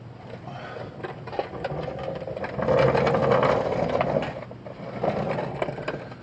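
Small power tool motor running with a fast clicking rattle in two runs: a longer one that builds to its loudest about two and a half to three and a half seconds in, then a short second run near the end.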